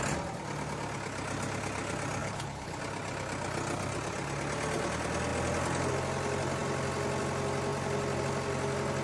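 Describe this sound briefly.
Tractor engine idling steadily, its note stepping to a different pitch several times.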